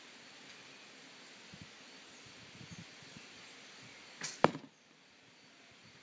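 A longbow shot: the string's release and the arrow's sharp strike on the target in quick succession, about a fifth of a second apart, the strike the loudest sound, a few seconds in.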